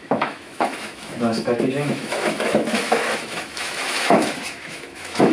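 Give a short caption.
Cardboard box and polystyrene packing being handled while unpacking a floorstanding speaker: the long box slides, scrapes and is set upright. There are several loud knocks spread through.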